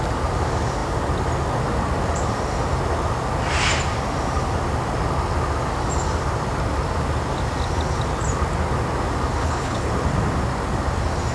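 Outdoor ambience by the tracks: a steady low background rumble with faint, high chirps now and then, and one short hiss about three and a half seconds in. No train is heard.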